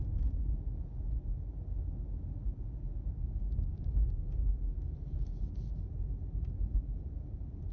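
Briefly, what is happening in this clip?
Car driving along a road, heard from inside the cabin: a steady low rumble of engine and tyre noise that swells and eases a little.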